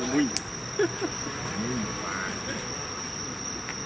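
Crickets trilling in one steady high tone, with distant voices calling out now and then and a single sharp click about half a second in.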